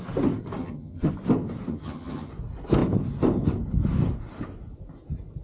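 Irregular knocks, clunks and rustling, like things being handled and set down, loudest about halfway through.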